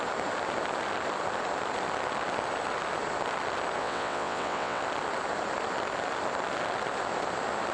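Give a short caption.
Steady rushing of airflow and the electric motor and propeller of an FPV Raptor 1600 mm model plane in flight, picked up by its onboard camera, with a constant high-pitched whine over it.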